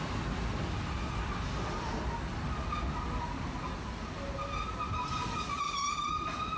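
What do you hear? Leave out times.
Standing DR class 41 steam locomotive hissing steam.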